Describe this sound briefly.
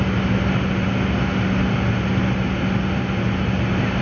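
Jet airliner cabin noise during the climb after takeoff: a steady drone of engines and rushing air, with an even low hum under it.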